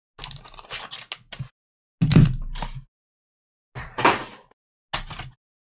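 Gloved hands handling a cardboard trading-card mini box: scattered clicks and rustles of the flaps being pried open, a hard thump about two seconds in (the loudest sound), then a scraping rustle and a few short clicks as the card pack inside is worked loose.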